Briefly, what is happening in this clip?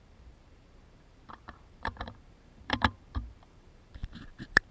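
Scattered light clicks and knocks of the camera being handled, in three small clusters.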